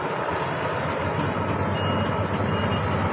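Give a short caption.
Marksan K-BOS MS-1200 combine harvester running steadily while cutting wheat, a continuous engine and machinery noise.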